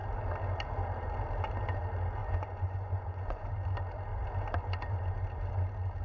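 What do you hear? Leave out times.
Steady wind rumble and road vibration picked up by a handlebar-mounted GoPro Hero 4 on a moving bicycle, a deep, continuous rumble with faint ticks now and then.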